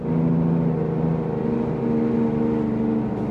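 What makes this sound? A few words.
truck engine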